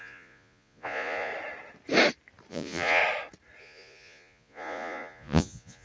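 A man breathing in and out heavily close to the microphone, about five separate breaths with short pauses between them.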